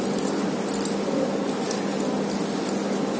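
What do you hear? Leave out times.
Light, scattered metallic clicks and jingles from metal bangles on the wrists of hands working a crochet hook, over a steady low hum.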